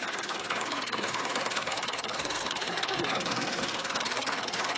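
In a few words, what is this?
tractor engine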